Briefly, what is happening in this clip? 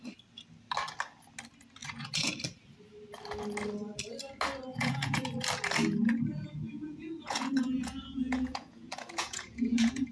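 Small die-cast toy cars being picked up, set down and rolled on a wooden surface: an irregular run of sharp clicks and clatters.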